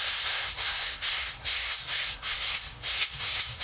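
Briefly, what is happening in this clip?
Compressed air hissing from a lever-controlled automotive air nozzle as it inflates the rubber bladder of a cut-open reverse osmosis storage tank.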